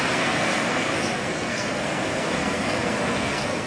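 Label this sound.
birds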